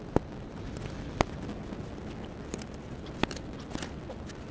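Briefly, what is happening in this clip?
Footsteps through deep snow, with four sharp clicks spread through.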